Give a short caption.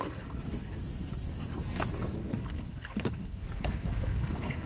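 Wind on the microphone and water moving around a small fishing boat at sea.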